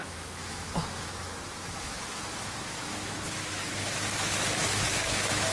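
Wind blowing in a gust, an even rushing that builds and grows louder toward the end, with one sharp knock about a second in.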